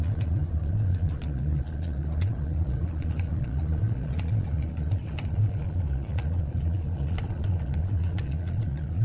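Hammond Bichronous clock movement (c. 1931) running loud: a steady low hum with irregular light ticking and rattling over it. The noise is excessive, and the owner thinks the spinning governor is making a lot of it.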